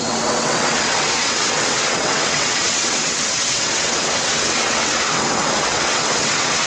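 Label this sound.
blow dryer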